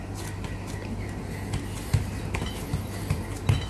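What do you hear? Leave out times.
Hands kneading and pressing a stiff ball of noodle dough on a silicone baking mat: faint soft taps and rubbing.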